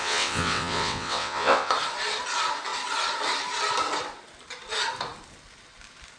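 Metal wok spatula stirring and scraping a coconut-milk curry sauce around a wok, in repeated strokes. The stirring stops about four seconds in, with one more short scrape about half a second later.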